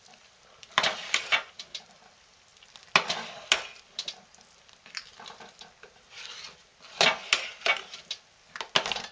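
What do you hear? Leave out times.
A spoon stirring thick hot-process soap with chunks of existing soap mixed in, in a slow-cooker crock.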